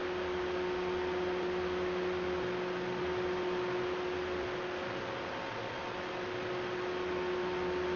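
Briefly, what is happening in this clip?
Steady machinery hum with a few fixed tones over an even hiss, inside a large hall.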